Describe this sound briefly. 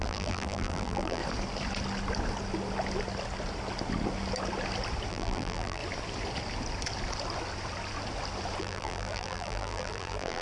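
Shallow river water running steadily over stones.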